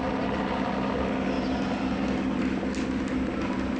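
A steady low mechanical hum with a constant drone and low rumble, from an unseen motor; a faint short click sounds once about three seconds in.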